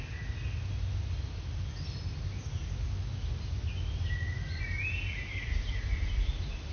Soundscapes > Nature
250418-15h00-18h07 - Gergueil Combe du Moulin woods
Subject : One out of three recordings of "Combe du Moulin" Between Gergueil and Poisot. Date YMD : 2025 04 18 Location : Gergueil France. Hardware : Zoom H5 stock XY capsule. Weather : Processing : Trimmed and Normalized in Audacity.
Cote-dor, spring, H5, Zoom-recorder, April, Rural, Zoom-brand, nature, Gergueil, Bourgogne-Franche-Comte, birds, ambience, field-recording, 2025, 21410, forret, ambiance, Forest, country-side, France